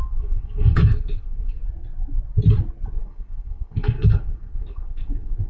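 Computer mouse clicking, about four scattered clicks, over a faint steady low hum.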